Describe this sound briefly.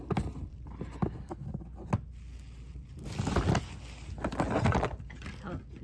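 Handling noise as things are rummaged and moved: rustling of a bag or cloth with scattered clicks and light knocks of wooden pieces and beads.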